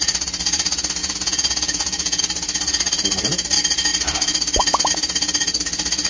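Wire whisk beating egg whites by hand in a small ceramic bowl: a fast, steady clatter of the wires against the bowl.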